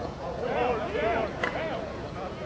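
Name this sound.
softball bat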